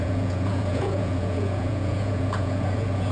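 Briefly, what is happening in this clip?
Steady low machine hum, with a few faint clicks from handling a small plastic applesauce cup.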